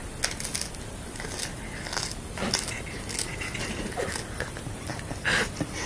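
Cat biting and chewing on a piece of pizza held in a person's fingers: faint, irregular crunching and little clicks, with a sharp click right at the start.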